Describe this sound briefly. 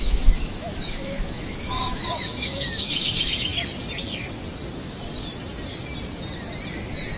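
Several songbirds singing at once, with fast trills and high chirps overlapping and short lulls between phrases, over a faint steady background hiss.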